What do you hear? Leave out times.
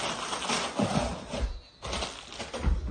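Handling noise from the parts and packaging of a plastic phone vlogging grip.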